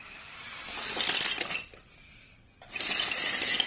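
Toy RC monster truck's electric motor and gears whirring with a rattle in two throttle bursts as it drives across a carpet. The first burst builds for about a second and a half, then cuts off, and the second starts about three seconds in.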